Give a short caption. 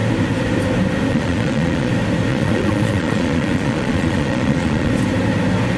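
An Amtrak passenger train running at speed, heard from inside its dome car: steady wheel-and-rail noise with a faint, steady high tone over it.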